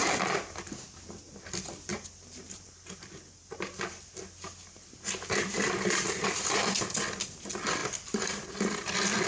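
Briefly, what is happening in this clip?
French bulldog puppies shoving and chewing a hollow plastic pot, which scrapes and knocks over concrete paving stones in irregular bursts with short pauses.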